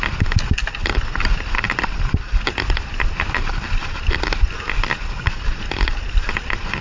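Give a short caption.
Cross-country mountain bike ridden over rough ground: frequent sharp knocks and rattles over a steady rumble of tyres and wind.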